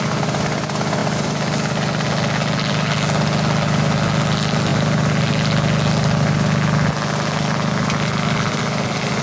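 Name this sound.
helicopter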